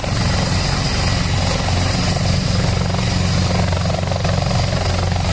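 Helicopter sound: rotor blades chopping rapidly over a steady engine whine, loud and unbroken.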